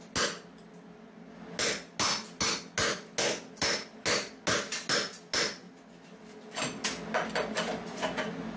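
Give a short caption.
Hammer blows on a masonry wall, knocking a hole through it: irregular runs of sharp strikes with short pauses between, a few of them ringing briefly.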